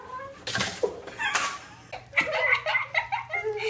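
A domestic cat meowing, with two short noisy bursts in the first two seconds.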